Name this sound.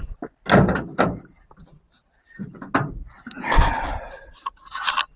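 van door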